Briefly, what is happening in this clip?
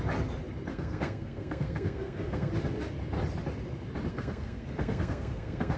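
Aurizon grain train of hopper wagons passing at speed close by: a steady rumbling of the wagons on the rails, with repeated clacks of wheels over the rail joints.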